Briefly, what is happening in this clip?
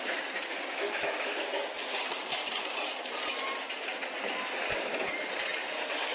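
Zato Blue Devil twin-shaft shear shredder tearing up scrap steel: a continuous loud clanking and grinding of metal being sheared, full of sharp metallic clinks.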